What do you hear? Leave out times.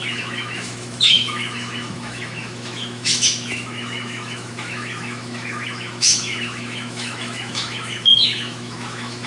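Scarlet macaw preening, drawing feathers through its beak.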